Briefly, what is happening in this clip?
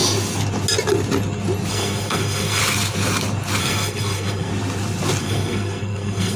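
A few light clinks and taps of small hard objects being handled and set down.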